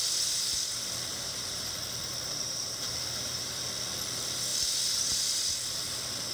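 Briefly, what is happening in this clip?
CNC milling machine rigid peck-tapping #10-32 holes in ductile cast iron.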